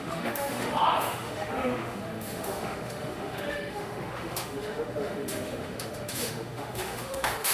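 Steel practice rapiers and daggers meeting during a bout: a scattered series of sharp clicks and clinks, with the loudest cluster near the end as an exchange lands. Voices talk underneath.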